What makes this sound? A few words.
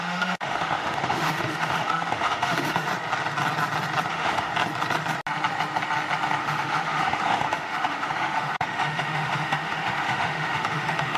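blender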